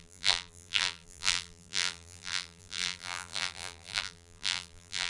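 Hand-held pepper mill being twisted, grinding peppercorns with a regular dry crunch about twice a second.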